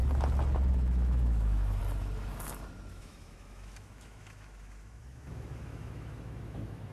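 1996 Buick Roadmaster wagon's cold LT1 350 V8 pulling away, loud for the first two seconds and then fading as the car drives off, with the engine faintly heard again a few seconds later.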